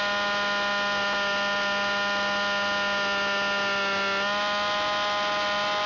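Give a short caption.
Single-cylinder engine of an aerobatic RC model plane, picked up close by the onboard camera and running steadily in flight.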